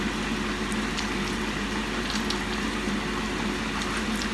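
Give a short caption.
Hot oil sizzling steadily in a saucepan of frying squash fritters, with small scattered pops, over a low steady hum.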